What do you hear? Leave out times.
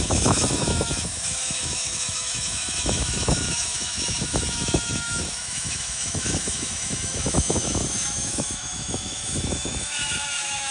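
Handheld straight die grinder with a rotary burr cutting into limestone. Its motor whine dips and recovers in pitch as the bit bears into the stone, with irregular rasping scrapes of the burr against the rock.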